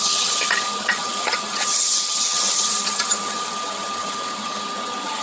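Rice batter for palappam sizzling and hissing in a hot nonstick appam pan, with a few light clicks in the first second and a half. The sizzle is loudest for the first three seconds, then settles to a softer, steady hiss as the batter sets with holes.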